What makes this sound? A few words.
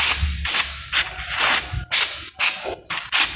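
aerosol spray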